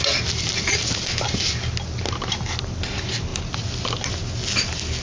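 A baby crawling on carpet and grabbing a thin metal chair leg: a scatter of irregular light taps and clicks, over a steady low hum.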